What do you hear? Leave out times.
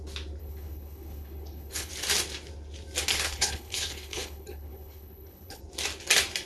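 Glitter-coated double-sided adhesive sheets crinkling and crackling as they are pulled apart by hand after sticking to each other, in a run of irregular rustles. A steady low hum runs underneath.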